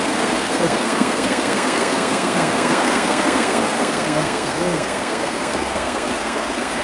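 Steady rush of flowing hot-spring water, with faint voices of people in the background.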